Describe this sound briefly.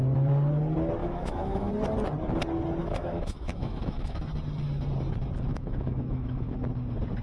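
Nissan Z car's V6 engine running under way, its pitch repeatedly rising and falling as the car speeds up and slows down.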